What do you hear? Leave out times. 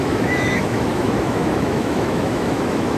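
Steady wash of sea surf breaking on a sandy beach.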